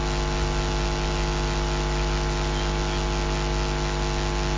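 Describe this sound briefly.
Steady electrical mains hum, a stack of even unchanging tones with a faint hiss underneath.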